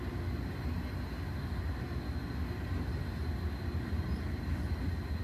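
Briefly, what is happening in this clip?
Double-stack intermodal container train rolling past on well cars: a steady rumble of wheels on rail.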